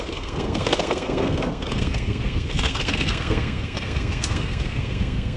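Wind buffeting the microphone over the rumble of mountain bike tyres rolling on a sandy dirt trail, with scattered clicks and rattles from the bike and gravel.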